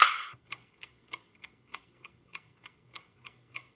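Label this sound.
chess clock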